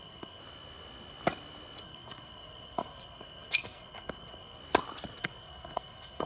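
Tennis rally on a hard court: a tennis ball struck by rackets and bouncing, a series of sharp pops spaced about a second or more apart, the loudest about a second in and about four and a half seconds in. A steady high-pitched whine runs underneath.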